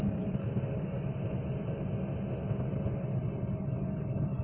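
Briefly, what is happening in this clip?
Excavator's diesel engine running steadily, heard from inside the cab as the machine travels.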